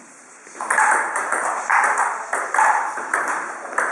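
Table tennis rally: after a brief quiet, the ball is served about a second in, then clicks back and forth off the bats and the table in quick, uneven hits.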